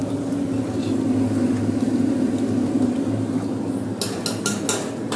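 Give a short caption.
Steady low kitchen hum.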